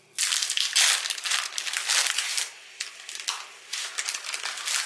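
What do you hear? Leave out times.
Dry spaghetti strands clicking and rattling as a bundle is handled.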